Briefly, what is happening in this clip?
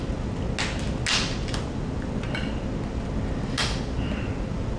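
Steamed red king crab shell being broken apart by hand: a series of sharp cracks and crunches, about a dozen spread unevenly.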